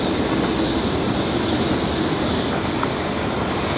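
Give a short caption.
A steady engine drone mixed with open-air noise, holding at an even level with no distinct events.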